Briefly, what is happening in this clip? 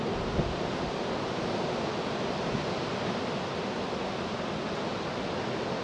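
Steady roar of a Boeing 737-800's CFM56-7B jet engines as the airliner touches down and rolls out on the runway, with a faint steady hum under the roar.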